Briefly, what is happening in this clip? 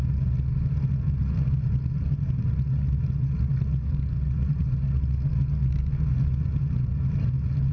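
Steady low wind rumble on the microphone of a camera moving at riding speed along a road, with road noise and a few sharp clicks.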